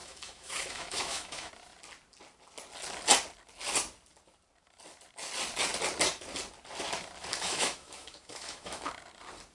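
Gift-wrapping paper being torn open and crumpled by hand: irregular crinkling and tearing, with a short pause near the middle and one sharp crackle, the loudest, about three seconds in.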